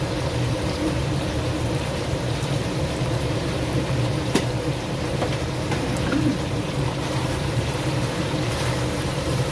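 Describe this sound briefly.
Crabs and prawns simmering in sauce in a pan, with sauce spooned over them, over a steady hum.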